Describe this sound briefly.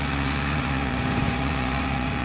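Diesel engine of an O&K RH6 tracked hydraulic excavator running steadily while the machine digs and works its hydraulics, bogged down in mud.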